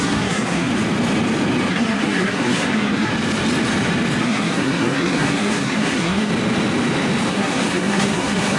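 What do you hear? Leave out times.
A train passing at close range, with a loud, steady rumble of wheels on rail that goes on without a break.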